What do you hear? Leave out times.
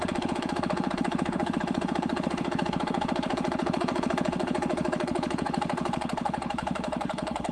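Stuart Turner H1 single-cylinder stationary engine running unloaded with a fast, even firing beat.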